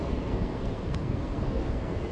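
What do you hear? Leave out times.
Sea surf washing and breaking on rocks, a steady rushing noise, with some wind on the microphone.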